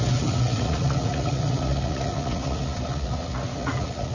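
Chicken frying in oil in a clay handi pot, a faint sizzle under a steady low hum, as yogurt is poured over it.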